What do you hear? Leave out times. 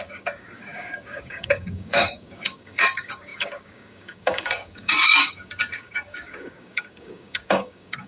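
Irregular small clicks, taps and knocks of hard plastic toy train parts and a screwdriver being handled and fitted together, with a few louder knocks spread through.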